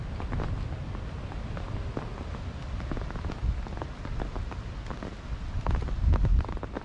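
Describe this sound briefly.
Steady rain falling, with many sharp individual drop hits. Now and then a low rumble of wind gusts on the microphone.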